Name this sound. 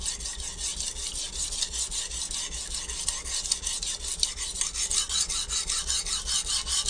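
knife sharpening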